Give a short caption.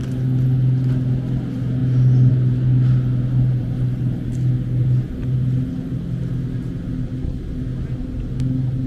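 A steady low mechanical hum with a fainter, higher tone riding on it, holding even throughout.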